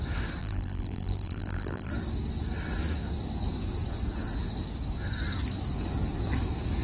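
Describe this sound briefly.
A large flock of Bohemian waxwings giving continuous high, thin trilling calls.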